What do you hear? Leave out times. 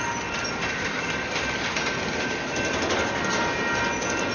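Loaded double-stack container well cars rolling past: a steady rumble and clatter of steel wheels on rail.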